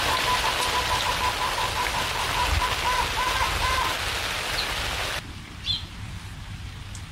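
Heavy rain pattering on a tarp shelter as a dense steady hiss. It cuts off suddenly about five seconds in, leaving a much quieter background with a few faint high chirps.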